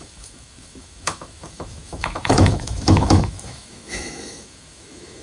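Plastic quick-connect coupling of a car's lower radiator hose knocking and clunking against the radiator as it is pushed home into place, with a few faint clicks and a cluster of short knocks about halfway through.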